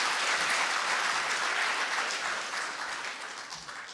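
Audience applauding. The clapping holds steady, then dies away over the last second or so.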